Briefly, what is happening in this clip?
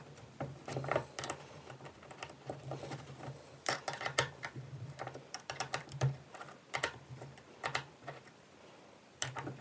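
Irregular small metallic clicks, taps and scrapes from handling a steel watch-bracelet repair jig and turning its socket-head screws with an Allen key. A faint steady low hum lies underneath.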